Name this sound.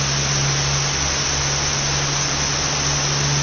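insect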